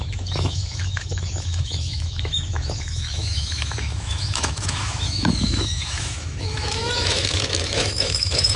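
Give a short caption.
Stray cats.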